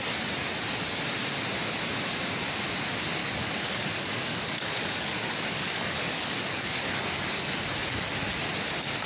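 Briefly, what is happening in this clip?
Steady rushing of a nearby stream.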